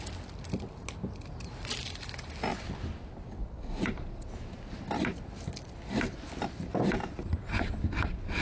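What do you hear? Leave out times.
Kitchen knife slicing ginger on a wooden cutting board.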